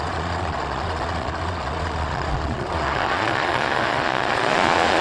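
Two no-prep drag race cars at the starting line with their engines running at a steady low rumble, then brought up to high revs about three seconds in and louder again near the end as they launch.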